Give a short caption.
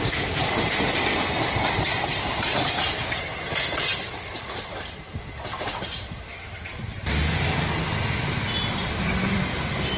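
Indian Railways passenger train rolling past, with a steady rumble and the wheels clicking over rail joints in an even rhythm.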